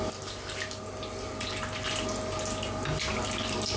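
Chicken and pineapple pieces in broth and pineapple juice bubbling quietly in a frying pan, with scattered small pops and drips. A spoon stirs through the pan near the end.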